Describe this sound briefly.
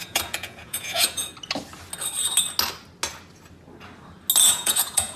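Stainless steel moka pot parts clinking and scraping as a capuchin monkey handles and screws them together on a stone countertop: irregular metallic clinks with short ringing, coming in clusters with quiet gaps.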